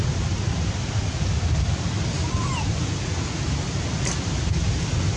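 Steady outdoor noise hiss with an uneven low rumble, as of wind on the microphone. A faint short call rises and falls about two and a half seconds in, and there is a brief click shortly before the end.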